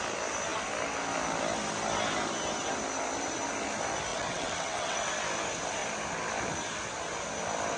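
Twin-engine turboprop plane's engines running steadily, its propellers turning, as it sits and turns at the top of the runway.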